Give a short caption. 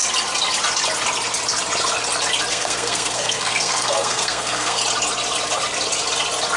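Aquarium filter outflow pouring into the tank's water surface: a steady trickling, splashing run of water with many small drips and bubble pops.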